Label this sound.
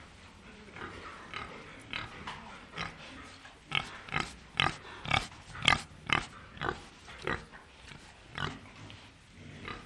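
boar and horse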